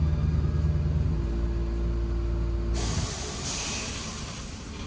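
A heavy vehicle's engine running with a steady low drone. About three seconds in it gives way to a sudden loud hiss of air brakes being released, which fades over the next two seconds.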